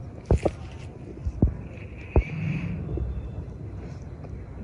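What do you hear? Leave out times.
A handful of sharp, isolated clicks or taps.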